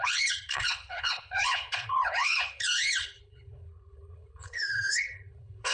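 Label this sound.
parrot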